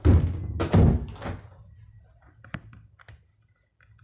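Two dull thumps about a second apart, then a single sharp click a couple of seconds later.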